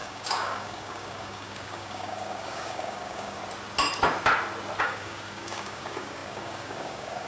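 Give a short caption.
Chopsticks and spoons clinking against bowls and a metal serving pan during a meal, in scattered clusters of sharp clicks.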